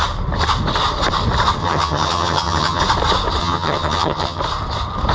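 A run of irregular sharp clicks and knocks, several a second, over a steady low rumble.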